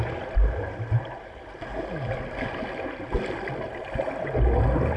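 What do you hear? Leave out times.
Water heard from underwater in a swimming pool as a swimmer does front crawl: a muffled rush of churning water and bubbles, with irregular low thumps from the strokes and kicks.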